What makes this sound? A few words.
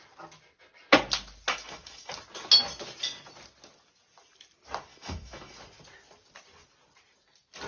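wooden beam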